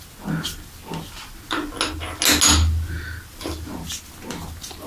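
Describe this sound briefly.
Steel chuck key clanking in a lathe's three-jaw chuck.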